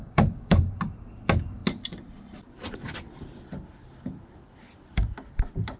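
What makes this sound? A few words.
chainsaw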